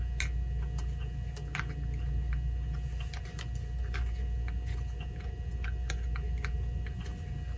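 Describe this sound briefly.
Scattered faint clicks and taps of a screwdriver prying the friction-fit hour hand off a Telechron clock's shaft, irregular rather than rhythmic, over a low steady hum.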